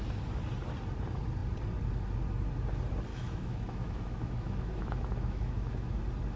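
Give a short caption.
A steady low rumble under the whole stretch, with a few faint rustles of bedding as a sleeper shifts under a blanket.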